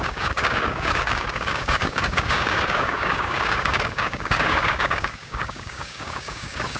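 Hurricane wind and driving rain sweeping across a sailboat's deck and rigging, with gusts buffeting the microphone. The noise is loud and gusty, then eases somewhat about five seconds in.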